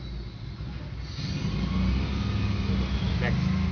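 Low rumble of a motor vehicle engine that grows louder about one and a half seconds in, with a short voice-like sound near the end.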